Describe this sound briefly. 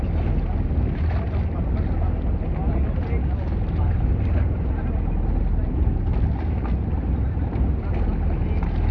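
Steady low rumble of wind on the microphone over open sea, with water washing against the outrigger boat's hull.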